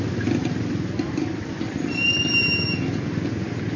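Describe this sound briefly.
Motorcycle engine running at low speed close by, a steady low rumble with a rapid pulse as the bike creeps through slow traffic.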